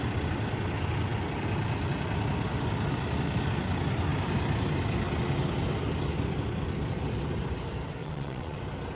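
Cummins ISX inline-six diesel of a 2016 International LoneStar semi truck idling steadily at operating temperature, a low even rumble that drops slightly in level near the end.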